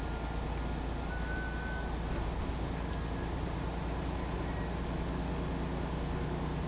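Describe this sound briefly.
Steady engine drone and road noise inside a truck cab at highway speed.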